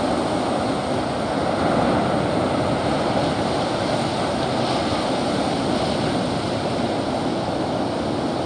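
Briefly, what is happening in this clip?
Ocean surf breaking and washing in: a steady rushing noise that swells a little a couple of times.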